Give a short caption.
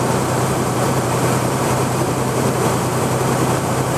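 Road and engine noise inside a semi truck's cab cruising on the highway: a steady rushing noise under a low hum.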